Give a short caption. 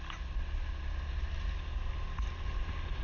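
Wind buffeting the microphone of a camera on a moving motorbike, a heavy steady rumble, with the motorbike's engine running underneath and its pitch rising and falling a couple of times.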